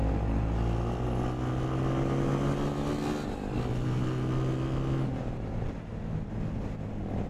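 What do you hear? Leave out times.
Honda CG 125's single-cylinder four-stroke engine running under way.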